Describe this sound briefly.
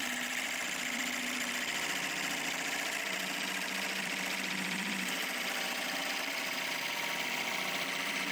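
Wood lathe running while a McNaughton Center Saver coring blade cuts steadily into a spinning bowl blank: a continuous shearing, scraping noise of the blade in the wood over the low, steady hum of the lathe.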